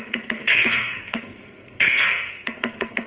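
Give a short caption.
Kitchen handling sounds from a bowl of raw chicken pieces being worked with a spoon: a quick run of sharp clicks and clinks with noisy scraping and rustling in between.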